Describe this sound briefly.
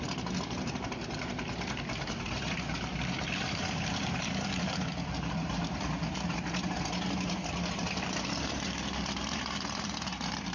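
The drag-racing 1956 Ford Thunderbird's 514 cubic-inch Ford V8 running loudly and steadily, rising and falling a little in revs.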